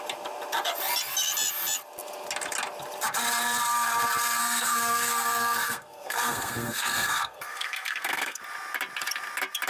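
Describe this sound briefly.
Metal tools working at a spot weld on the rusted steel tail panel of a 1989 Chevy K5 Blazer: rapid, irregular metal-on-metal knocks and clatter in bursts with short pauses.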